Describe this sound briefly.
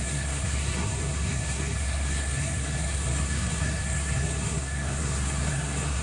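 Helicopter cabin noise in flight, heard from inside the cabin: a steady, loud low drone of the rotor and engine, with thin steady whines above it.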